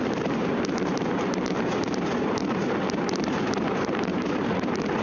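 Steady rush of wind noise on the microphone, with scattered faint sharp crackles over it.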